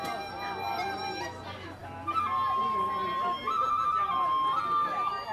BiHu Park, Taipei City - Poets recite
The Taiwan famous poet reciting, Opening Event
Zoom H2n MS+XY
14 September 2014, ~15:00